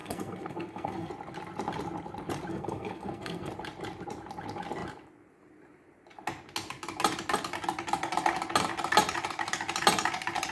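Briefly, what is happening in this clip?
Metal spoon stirred fast inside a glass jar of water and agar powder, clinking rapidly against the glass, which rings.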